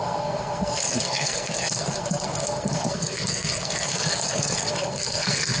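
Chicken stock poured over sausage slices and chopped cabbage in a casserole dish: a faint liquid trickle and splatter that starts about half a second in and tapers off near the end.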